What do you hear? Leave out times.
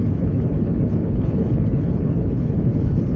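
Steady noise of an Airbus A330-900neo's jet engines in flight, heard from inside the passenger cabin.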